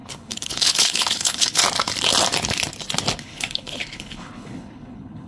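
Foil wrapper of a 2024 Topps Chrome trading-card pack crinkling as it is torn open. The crackle is loudest about two seconds in, then thins to a few light rustles.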